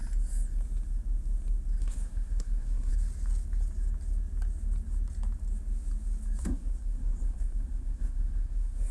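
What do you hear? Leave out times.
Crinkling and rustling of small torn plastic wipe wrappers and packaging scraps being gathered up.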